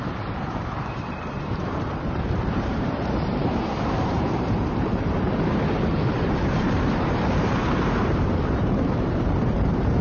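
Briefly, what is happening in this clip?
A Volvo demolition excavator tears into a factory building: loud, continuous rumbling and crashing of steel and rubble, with heavy wind buffeting the microphone.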